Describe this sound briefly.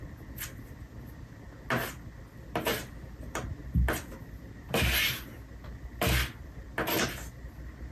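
A kitten's paws batting and scratching at the side of a cardboard box: irregular taps, knocks and short scrapes of claws on cardboard, some in quick flurries.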